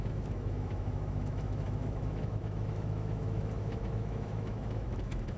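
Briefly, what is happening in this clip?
Competition car's engine running at low speed, heard inside the cabin.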